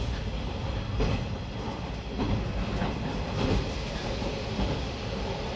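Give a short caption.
KiHa 120 diesel railcar running along the track, its engine droning steadily, with the clickety-clack of its wheels passing over the rail joints.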